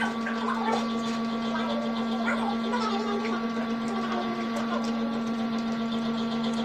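A steady electrical hum, with quiet mouth sounds of gnawing meat off a roast pork rib bone and faint background voices.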